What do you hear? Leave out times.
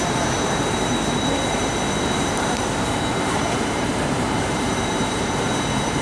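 Steady ventilation hum and rush inside an SMRT C830 metro car while the train stands at a platform, with faint high steady whines from its equipment. Two faint clicks.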